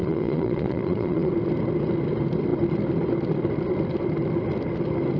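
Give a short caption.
Steady wind rumble and tyre-on-asphalt road noise picked up by an action camera on a bicycle riding at about 28 km/h.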